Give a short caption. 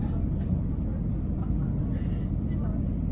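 Steady cabin noise inside an Airbus A320-family airliner on final approach, the engines and airflow making an even low rumble.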